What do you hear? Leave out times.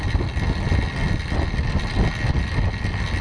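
Steady rush of wind over a bicycle-mounted camera's microphone, mixed with the hum of track-bike tyres on a wooden velodrome surface at about 24 mph.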